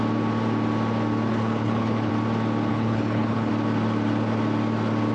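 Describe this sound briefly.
John Deere utility tractor's diesel engine running steadily at an even speed.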